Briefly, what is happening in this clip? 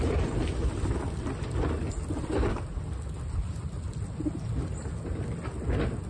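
A herd of guinea pigs rustling in straw and fresh grass as they eat, with several short, louder rustles. A low rumble of wind on the microphone runs underneath.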